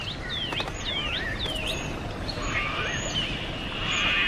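Bird calls in bush ambience: a quick series of sharp, swooping whistles, about two or three a second, over the first two seconds. Then a high buzzing trill with a few rising chirps swells and cuts off at the end.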